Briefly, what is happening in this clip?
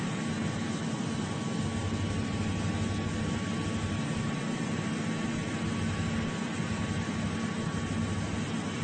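Steady low rumble with a faint hiss, the live ambient sound from the rocket's launch pad, holding even throughout.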